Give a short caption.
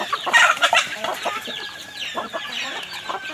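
A flock of free-range chickens clucking and calling over one another, with a rooster crowing.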